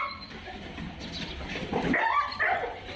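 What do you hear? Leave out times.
Dogs barking and yipping in play while they wrestle.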